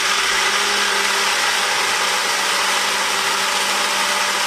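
Ninja Fit 700-watt personal blender running steadily, blending strawberries and frozen mango chunks into a smoothie: a constant whir over a steady low hum.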